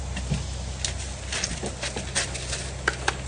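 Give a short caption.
Labrador puppy panting.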